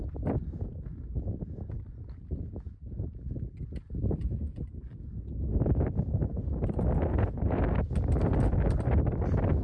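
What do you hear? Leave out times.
Wind buffeting the microphone on an exposed mountain ridge, mixed with the scrape and crunch of footsteps and hand contact on loose limestone scree.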